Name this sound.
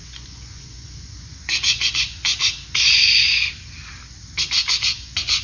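cat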